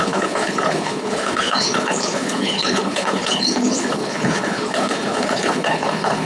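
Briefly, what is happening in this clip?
Scattered light clicks and small metallic taps as a screwdriver and a pillow block bearing are handled on the steel frame of a car scissor jack, over a faint steady hum.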